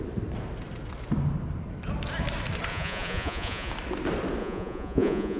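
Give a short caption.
Stamps, jump landings and falls of a changquan wushu routine thudding on a carpeted competition floor: about a dozen irregular thumps, several in quick pairs, over the murmur of voices in a large hall.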